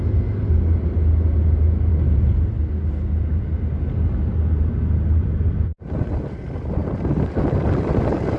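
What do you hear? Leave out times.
Road vehicle travelling along a road, heard from on board.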